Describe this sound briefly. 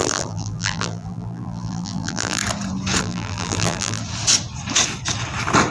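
Skateboard handled and stepped on over artificial turf: a series of short knocks, clacks and rattles from the deck and trucks, with shuffling footsteps on the turf.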